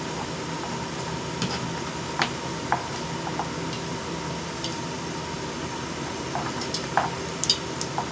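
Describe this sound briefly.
Kitchen knife chopping onions on a cutting board.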